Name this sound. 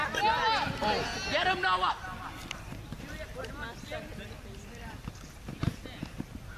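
voices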